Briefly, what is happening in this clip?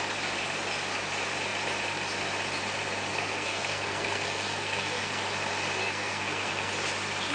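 Aquarium filter pump running steadily: water splashing and trickling over a low, even electric hum.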